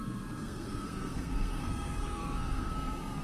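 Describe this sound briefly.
An airplane passing overhead.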